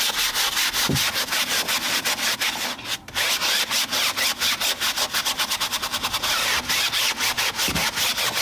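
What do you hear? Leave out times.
A Detail Factory tyre brush scrubbing a car tyre's sidewall worked up with foaming tyre cleaner.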